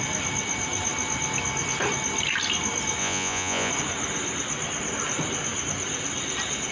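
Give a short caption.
Grated potato swished by hand in a glass bowl of water and squeezed out to rinse off the starch, with light splashing and dripping and a few faint clicks.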